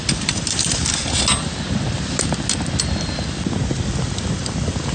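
Burning firewood crackling and popping in a metal fire stand, with scattered sharp pops: a cluster in the first second and a half, then single pops about two and a half and three seconds in. Metal tongs click against the logs and the stand during the first cluster.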